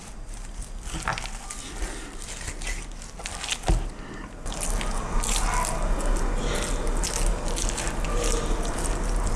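Knife cutting into a raw lamb leg and fingers working the cut slices, wet squishing with many small clicks, busier in the second half; a single sharp knock about three and a half seconds in.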